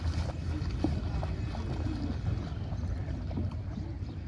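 River-bank ambience: a steady low rumble, with water splashed by hand near the start, a few small knocks, the sharpest about a second in, and faint distant voices.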